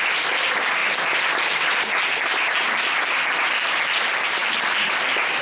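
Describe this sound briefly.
Audience applauding steadily: dense, continuous hand-clapping.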